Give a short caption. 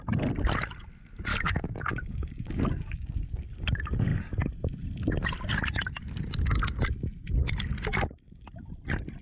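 Underwater water noise: a steady low rumble of moving water, broken by frequent sharp knocks and rubs as a diver handles a speared greater amberjack and swims with it.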